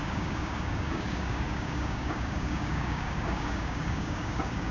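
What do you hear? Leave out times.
Kis Wash commercial front-loading washing machine tumbling a load of bedding during a 60°C colour wash: a steady low rumble from the turning drum, with a few short knocks.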